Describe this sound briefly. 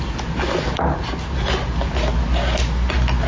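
Scattered light taps and clicks, about half a dozen sharp separate ones, as leaf-shaped green jelly sweets are picked up and set back on a plate. A steady low hum runs underneath.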